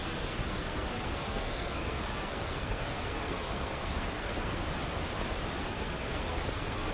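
Ryuzu Falls, a cascade waterfall running with a high flow, its water rushing with a steady, unbroken roar.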